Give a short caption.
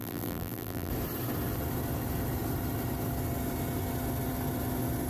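Mi-8MTV-1 helicopter in flight, heard from on board: the loud, steady running of its twin turboshaft engines and main rotor, a dense low rumble with a few constant whining tones over it.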